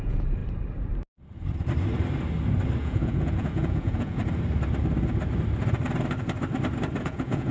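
A truck driving, its engine running under a dense, fast rattle of repeated clicks and clatter. The sound drops out abruptly for a moment about a second in.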